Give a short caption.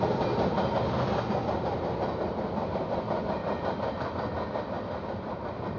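Freight train cars rolling past on the rails, the wheels clicking over the rail joints.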